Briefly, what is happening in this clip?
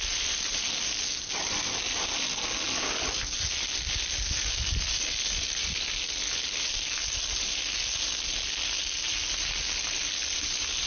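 Garden hose jet nozzle spraying a hard stream of water onto asphalt: a steady hissing splatter, with a few low thumps.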